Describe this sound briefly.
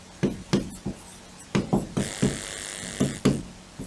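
Stylus pen writing on an interactive smart board screen: a faint, irregular run of short taps and scratches as letters are stroked out.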